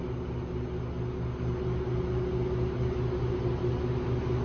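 Room tone: a steady low hum with a faint hiss.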